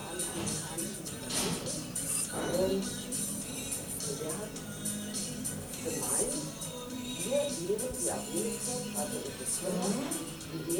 isenbeck-deele - internationales restaurant isenbeck-deele, hamm
internationales restaurant isenbeck-deele